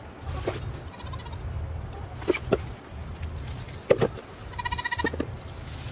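Dry bean pods snapped off dead vines and dropped into a plastic bucket, a few sharp clicks and rustles. About five seconds in a goat bleats once, a short quavering call, with a fainter call earlier on.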